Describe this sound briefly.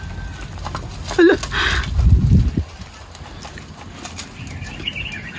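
Shih Tzu puppies feeding together from a metal dish, with light scuffling and pecking sounds at the bowl.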